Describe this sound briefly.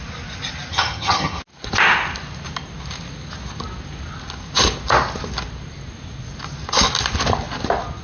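Kitchen knife chopping through raw pumpkin onto a wooden chopping board: a few sharp chops spread out.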